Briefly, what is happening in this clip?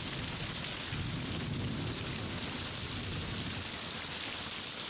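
Heavy rain pouring steadily in a severe thunderstorm.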